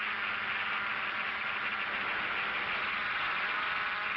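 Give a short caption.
DJI F550 hexacopter's six electric motors and propellers buzzing steadily in flight, heard from the camera on the airframe, with small shifts in pitch as the motor speeds change.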